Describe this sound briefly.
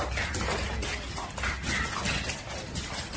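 A dog and a cat scuffling on a hard marble floor: a busy run of scrabbling, clicking and clattering.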